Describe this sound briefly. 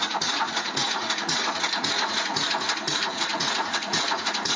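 Small single-cylinder petrol engine of a Ransomes MG crawler idling.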